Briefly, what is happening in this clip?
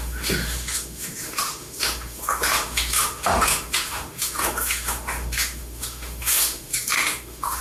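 People chewing and biting into fried chicken: a faint, irregular scatter of short crunches, clicks and mouth smacks over a low steady hum.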